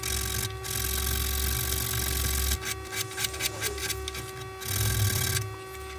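Hand tool scraping against the wooden heel of an acoustic guitar neck: a long stretch of scraping about a second in and a shorter one near the end, with a few light clicks in between.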